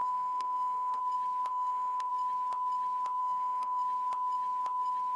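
A loud, steady single-pitched beep tone like a censor bleep, held throughout with a faint click about twice a second, and cut off abruptly near the end.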